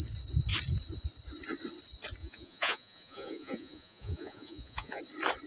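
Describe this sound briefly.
Insects droning in one steady high-pitched tone, with footsteps on a dirt footpath in a regular walking rhythm and a few sharp clicks.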